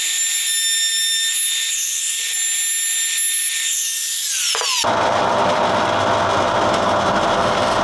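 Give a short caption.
Scattered light knocks and scrapes as a steel sword tang is handled against a wooden handle blank.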